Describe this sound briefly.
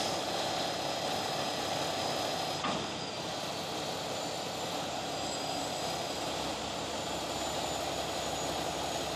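Heavy rotator wrecker's diesel engine running steadily, driving the boom hydraulics as it slowly lifts and rolls a water-loaded tanker trailer.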